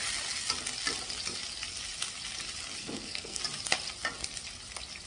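Shallots, garlic, bay leaves, lemongrass and galangal sizzling as they are stir-fried in a metal wok, with a spatula stirring and scraping. Scattered clicks of the spatula on the wok, and a sharper knock about three and a half seconds in.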